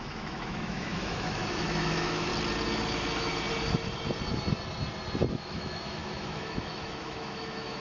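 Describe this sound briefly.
Bus engines. First a Stagecoach double-decker bus pulls away round the bend, its engine rising with a high whine and a few knocks.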